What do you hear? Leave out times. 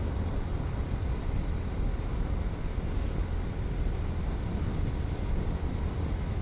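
Motorcycle riding at speed: steady wind rumble on the microphone with road and engine noise.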